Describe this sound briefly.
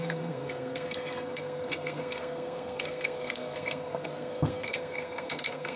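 Irregular small clicks and taps of metal and plastic parts being handled as a server motherboard and its tray are worked on and refitted, with a faint steady hum beneath.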